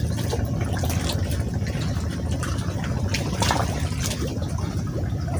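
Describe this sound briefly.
Sea water lapping and trickling around the bamboo posts of a fishing platform, with small irregular splashes over a steady low rumble.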